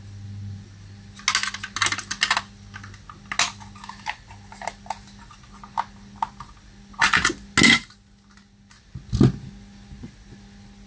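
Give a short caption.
Handling and reassembly of a Sonoff S20 smart plug's white plastic casing: scattered clicks, taps and knocks of plastic parts being fitted together.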